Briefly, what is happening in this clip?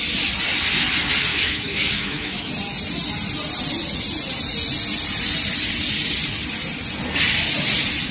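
Steady hiss of gas blowing through a 1500 W handheld fiber laser head while it works on metal, over a low machine hum.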